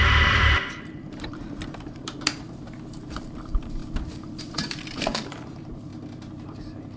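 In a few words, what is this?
magnetic tape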